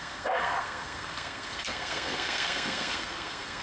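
A dog barks once, sharply, about half a second in. Then there is a faint rushing hiss with a single click near the two-second mark.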